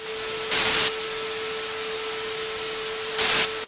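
Steady static hiss with a constant mid-pitched hum under it. The hiss swells into two louder bursts, one about a second in and one near the end, then cuts off suddenly.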